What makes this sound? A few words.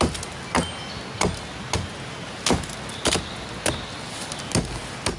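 wood chopping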